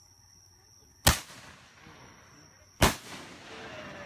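Two aerial firework shells bursting, two sharp bangs about two seconds apart, each trailing off in an echo.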